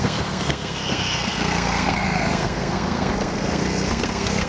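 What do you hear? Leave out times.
Indoor go-kart driven at speed, heard onboard: the kart's drive running steadily.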